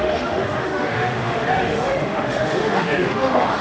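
Crowd chatter: many people talking at once, indistinct, with no single voice standing out.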